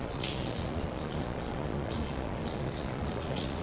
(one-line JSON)
{"title": "Valenciennes, France - Sewers, underground waterfall", "date": "2018-12-24 09:30:00", "description": "Into the Valenciennes sewers, distant recording of an underground waterfall. Just near the waterfall, you can't hear you screaming as it's very noisy !", "latitude": "50.35", "longitude": "3.53", "altitude": "30", "timezone": "Europe/Paris"}